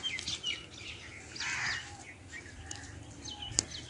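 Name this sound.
animal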